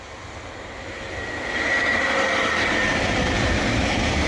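Electric commuter train (Stadler FLIRT unit) approaching and passing close by. Its rushing rail noise grows louder over the first two seconds and then holds, with a steady high whine running through it.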